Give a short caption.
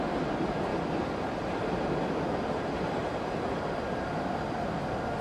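W7 series Shinkansen train at the platform: a steady mechanical running noise with a faint, even hum held on one pitch.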